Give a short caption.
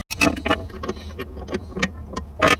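Pillar drill and shop vacuum running together while a 22 mm bit bores into plywood.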